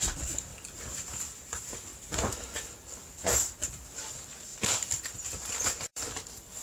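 Handling noises of someone shifting on a sofa: soft rustling with two sharp knocks, one about halfway through and one a second and a half later, over a faint steady high whine.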